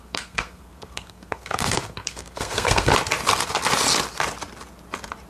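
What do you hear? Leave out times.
Plastic potato-chip bags crinkling as they are handled, in bursts with short pauses.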